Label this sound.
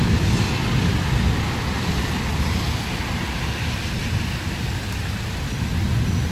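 thunder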